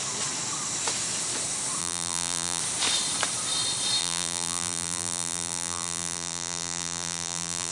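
Steady outdoor forest background hiss, with a few faint, brief chirps and a few soft clicks.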